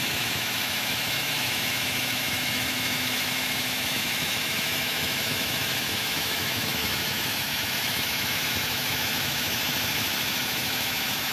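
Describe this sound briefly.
Wall saw running steadily as it cuts a wall.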